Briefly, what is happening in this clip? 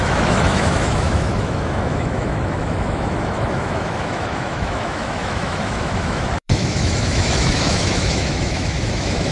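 Ocean surf breaking on a sandy beach.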